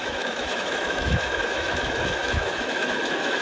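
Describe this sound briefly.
Zip-line trolley pulleys rolling along the steel cable.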